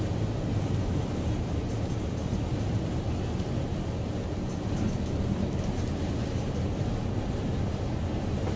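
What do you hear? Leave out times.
Inside the cabin of a NABI 60-BRT articulated bus on the move: steady hum of its Cummins Westport ISL G natural-gas engine under road and tyre noise.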